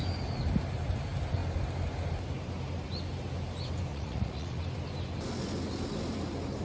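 Steady low rumble of sea waves, with a few short faint high chirps from birds.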